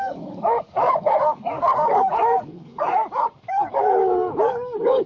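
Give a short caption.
Several hunting dogs barking and yelping almost without pause, many calls overlapping, as they hold a wild boar at bay.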